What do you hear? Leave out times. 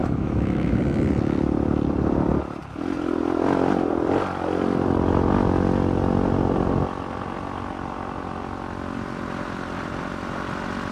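Dirt bike engine running while the bike is ridden along a trail, its revs changing several times.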